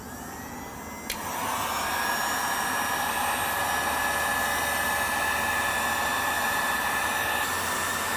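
Handheld heat gun clicks on about one and a half seconds in and runs steadily, a fan hiss with a high whine, while shrinking heat-shrink butt connectors on wiring, then shuts off near the end with a click.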